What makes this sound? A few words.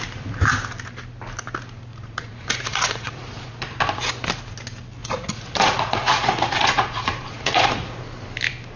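plastic packaging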